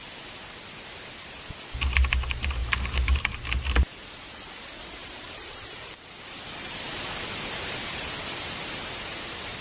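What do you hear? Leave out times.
TV static hiss throughout.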